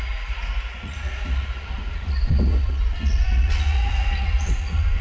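Dodgeball play: a low thudding rumble that grows louder about halfway through, with a few sharp ball impacts.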